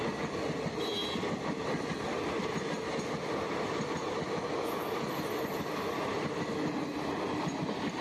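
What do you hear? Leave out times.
Rake of ICF passenger coaches passing close by at speed: steady, loud rolling rumble and rattle of steel wheels on the rails.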